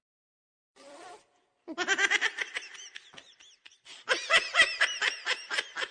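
High-pitched laughter in quick repeated ha-ha pulses, starting about two seconds in and getting louder and faster about four seconds in.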